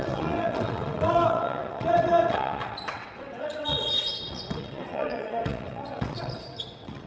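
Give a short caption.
Live sound of an indoor basketball game in a gym: the ball dribbled and bouncing on the hardwood court, with players shouting and calling out, all echoing in the large hall.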